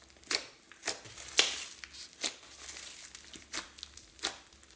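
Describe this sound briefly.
Hands squishing, stretching and pulling apart thick slime studded with foam beads, giving irregular crackles, pops and sticky tearing sounds, busier in two stretches with a quieter spell between.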